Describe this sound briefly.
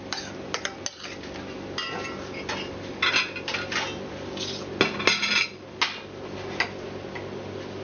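Spoon stirring a scallop tartare in a metal bowl.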